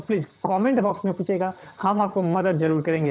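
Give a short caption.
A man speaking Hindi, with a steady hiss in the background.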